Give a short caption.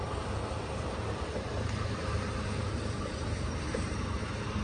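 Double-stack intermodal freight train's container well cars rolling past with a steady rumble of wheels on rail. High-pitched wheel squeal rises a few times along the way.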